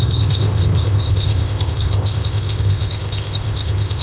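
Coiled-wire whisk beating egg and water in a glass bowl: quick, light, rapid clinking and rattling of wire against glass, over a steady low hum.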